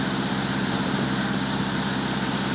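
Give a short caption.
Motorboat engine running steadily while the boat is underway, under a constant rush of water from the wake and wind.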